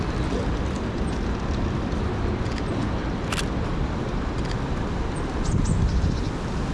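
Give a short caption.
City street ambience: a steady low rumble of road traffic.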